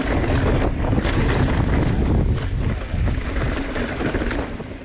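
YT Capra mountain bike riding fast down a rocky dirt trail: wind rushing over the microphone with tyre noise and frequent knocks and rattles from the bike over rocks and bumps, easing off a little near the end.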